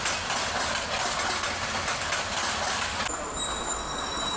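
Express train running past, its wheels clicking rapidly over the rail joints. About three seconds in, a steady high-pitched wheel squeal starts up.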